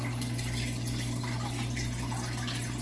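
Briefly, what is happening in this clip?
Aquarium water trickling and dripping, most likely from the tank's filter return, over a steady low hum from the tank's running equipment.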